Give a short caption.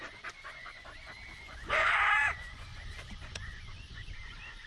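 A few short, sharp canine barks and yelps.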